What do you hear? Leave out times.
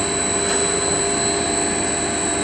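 Electric drive motors of a VMI Trilab vacuum mixer homogenizer running with a steady whine.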